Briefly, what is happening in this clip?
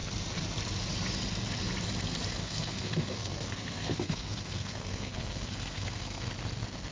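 Hot oil sizzling steadily in a wok as an egg-and-flour-coated hot dog deep-fries.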